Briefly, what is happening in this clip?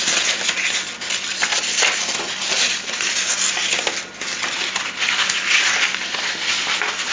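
Strips of paper rustling and crinkling as they are handled and bent into a loop, with scattered light clicks and taps throughout.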